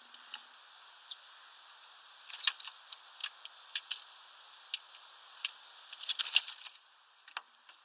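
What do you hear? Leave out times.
Irregular sharp clicks and taps of greenfinches pecking at peanuts through a mesh feeder.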